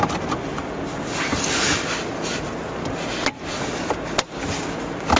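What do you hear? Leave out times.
Plastic centre-console trim pieces being handled, with scattered sharp clicks and knocks and some scraping and rubbing over a steady background hiss.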